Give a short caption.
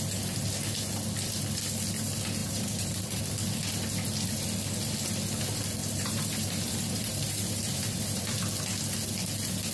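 Bitter melon rings filled with egg sizzling and crackling as they fry in a pan with a little oil, with a steady low hum underneath.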